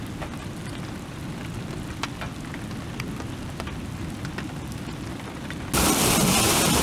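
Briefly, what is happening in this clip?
Heavy thunderstorm rain.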